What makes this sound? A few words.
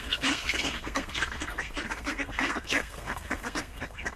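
duck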